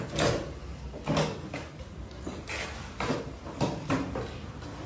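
A string of faint, short knocks and rustles, about ten of them, scattered irregularly with no steady rhythm.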